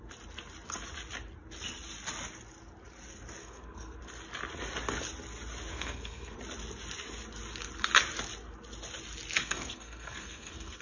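Plastic bubble wrap crinkling and rustling as hands pull at it, with two sharper crackles in the second half.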